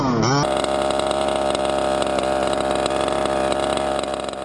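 Two-stroke gasoline engine of an HPI Baja 5T RC truck revving, its pitch rising and falling, then after an abrupt cut about half a second in, running steadily at idle close to the onboard microphone. The sound fades out at the end.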